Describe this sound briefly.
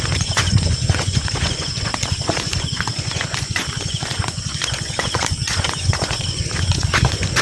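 Footsteps on a dirt path strewn with dry leaves: an irregular run of light crunches and scuffs from people walking, with a steady high-pitched hum underneath.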